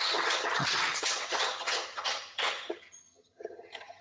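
Small audience applauding: a patter of scattered claps that thins out and stops about three seconds in.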